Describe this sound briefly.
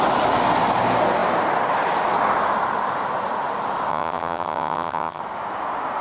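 Traffic of lorries going past, the noise swelling and fading as each passes.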